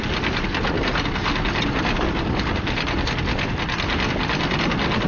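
Small tiller outboard motor running steadily as the boat trolls, with wind noise on the microphone.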